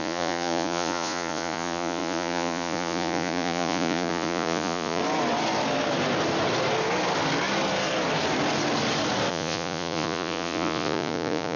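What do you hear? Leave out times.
Several race cars' engines running hard together, their pitches rising and falling as they lap the track.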